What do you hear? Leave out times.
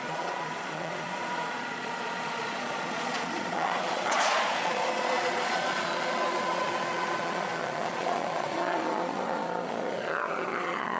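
Subaru Impreza WRC rally car's turbocharged flat-four engine running steadily at low revs as the car creeps along.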